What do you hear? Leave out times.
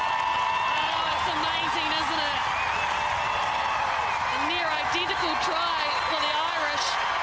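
Stadium crowd cheering and shouting without a break for a try just scored, with scattered claps and many overlapping voices.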